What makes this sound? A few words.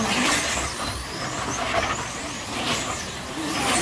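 slot car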